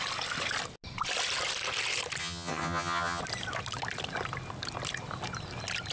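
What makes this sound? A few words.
water splashing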